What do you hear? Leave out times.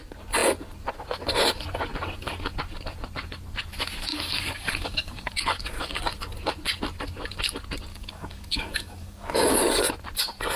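Eating thick noodles in spicy sauce.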